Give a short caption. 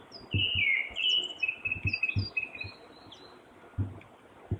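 Small songbirds singing and calling in short high chirps and twittering phrases. Irregular low thumps run underneath and are the loudest sounds.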